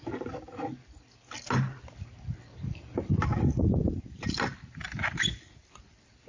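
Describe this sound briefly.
3D-printed PETG spacer pieces being handled and fitted into a metal deck umbrella mount tube, giving irregular sharp plastic clicks and knocks.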